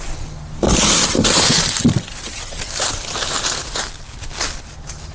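Dry, dead banana leaves rustling and crackling as they are handled and laid down by hand, in irregular bursts that are loudest a little over half a second in.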